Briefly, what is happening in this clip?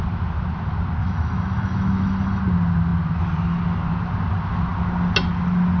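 Steady low machine hum.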